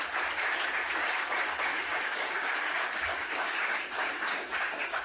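Audience applauding: steady, dense clapping that cuts off abruptly at the end.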